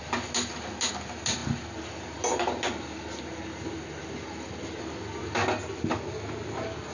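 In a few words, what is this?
gas stove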